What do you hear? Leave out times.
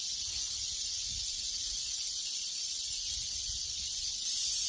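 Cicada chorus.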